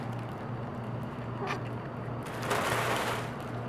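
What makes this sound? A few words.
cat tunnel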